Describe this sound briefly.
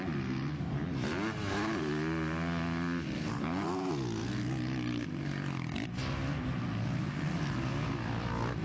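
Several motocross bikes racing, their engines revving up and easing off in turn, with rising and falling pitches that overlap.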